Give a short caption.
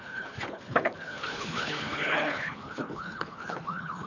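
Emergency-vehicle siren.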